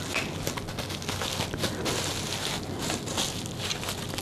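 Plastic bubble wrap crinkling and rustling faintly as it is pulled off a metal rod, with a few sharper crackles, one about half a second in.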